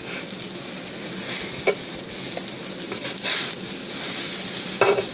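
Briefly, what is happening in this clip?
Ham and egg omelet sizzling on a flat-top griddle as plastic spatulas scrape and tap against it while it is folded over. There are scattered sharp clacks.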